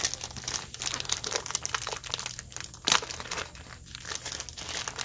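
Plastic wrapping on a stack of comic books crinkling and rustling as it is handled, with a sharper crackle about three seconds in.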